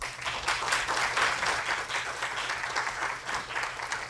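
Audience applauding, many hands clapping together, thinning out near the end.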